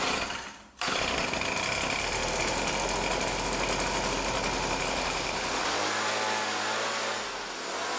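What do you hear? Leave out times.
Gas-powered handheld leaf blower running steadily, its engine note rising and falling as the throttle changes, blowing dirt and debris off the floor of a steel shipping container.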